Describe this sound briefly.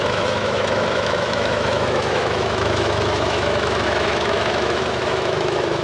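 Truck-mounted Bruks 1006 ST wood chipper running on its separate 720 hp engine while chipping forest waste.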